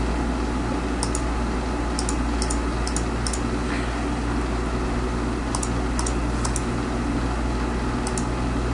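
Scattered sharp clicks from working a computer mouse and keyboard, each a quick double tick like a button press and release, about ten in all, over a steady low hum.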